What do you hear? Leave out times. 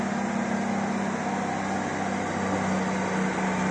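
South Western Railway diesel multiple unit moving through the platform.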